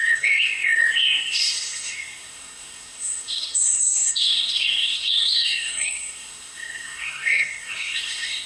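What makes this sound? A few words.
bird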